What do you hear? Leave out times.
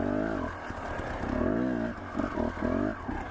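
Dirt bike engine revving up and down again and again as the throttle is worked on and off, with a few brief drops in level.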